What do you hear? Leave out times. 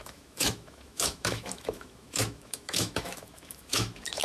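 Hands pushing and squashing glittery slime, giving a dense run of wet squishing and crackling.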